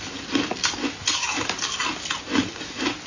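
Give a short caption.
Compacted shaved ice being bitten and chewed close to the microphone.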